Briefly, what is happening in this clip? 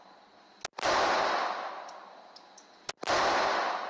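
Handgun fired at an indoor shooting range.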